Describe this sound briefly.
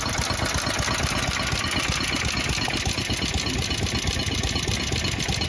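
Small air-cooled engines of vintage two-wheel walking tractors running steadily under load while pulling ploughs through the soil.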